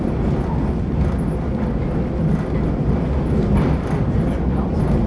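Passenger train rolling along the track: a steady rumble of wheels and cars with occasional clacks, one sharper one a little after three and a half seconds in.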